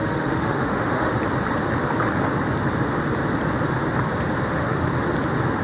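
Steady rushing of water pouring through a dam's spillway gates and churning the river below, an even wash of noise with no change.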